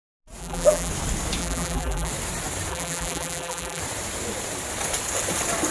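Steady outdoor night ambience: a constant high-pitched insect chirring over an even, water-like hiss, with a few faint clicks. The sound cuts out to silence for a moment just after the start.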